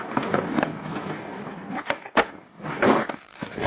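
Skateboard wheels rolling over rough pavement, then two sharp clacks of the board about two seconds in, the second the loudest. Rougher rolling and scraping follow as the board passes close by.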